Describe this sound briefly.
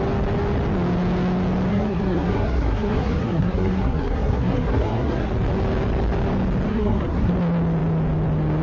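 Super FJ formula car's Honda 1.5-litre four-cylinder engine running loud under load, heard from the cockpit with a heavy rush of wind and road noise. Its pitch climbs slowly with small steps at gear changes.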